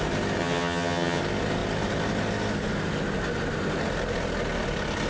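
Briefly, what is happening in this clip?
Honda GXH50 50cc single-cylinder four-stroke kart engine running hard under racing load, its pitch dipping and climbing again several times as the kart slows and accelerates around the lap.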